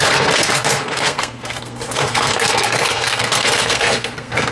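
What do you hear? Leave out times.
Plastic packaging of tuna steaks crinkling and rustling as it is handled and opened, in irregular bursts of crackle. A faint steady hum runs underneath.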